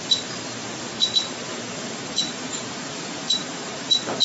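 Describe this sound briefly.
Homemade Geiger counter with a 7317 pancake tube clicking. It starts with a few scattered background clicks.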